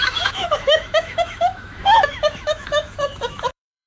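Laughter: a run of short, high-pitched bursts, about three or four a second, that cuts off suddenly near the end.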